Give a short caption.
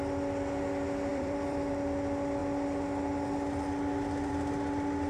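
Sleeper bus cabin at highway speed, about 90 on the speedometer: a steady low rumble of engine and road.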